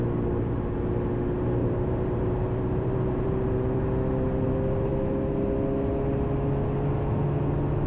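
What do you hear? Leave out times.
Cabin sound of a tuned VW Golf 7.5 GTI Performance's turbocharged 2.0-litre four-cylinder pulling under acceleration.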